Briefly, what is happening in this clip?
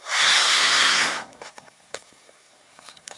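A person blowing hard onto a small twig fire to bring the flames up.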